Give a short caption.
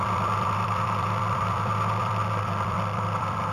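Vehicle engine running steadily under way, with road and wind noise.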